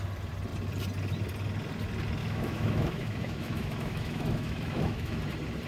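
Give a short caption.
Plastic feed bags rustling and crinkling as they are handled in a plastic bin.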